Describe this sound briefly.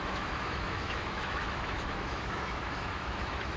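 Valtra tractor's diesel engine running steadily under load, pulling a five-furrow reversible plough through the soil.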